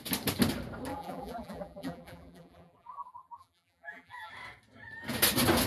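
Rooster pecking feed from a concrete bowl: a quick run of sharp beak taps, then short soft clucking calls around the middle, and a louder noisy rustle about three-quarters of the way through.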